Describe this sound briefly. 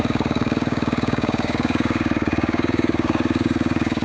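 A 2021 GasGas MC450F dirt bike's 450 cc four-stroke single-cylinder engine running under way.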